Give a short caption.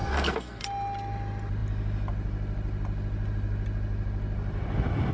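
Car door clunking open and shut and a few short chimes from the car.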